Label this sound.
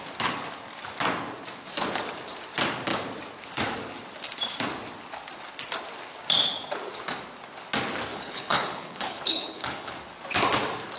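basketball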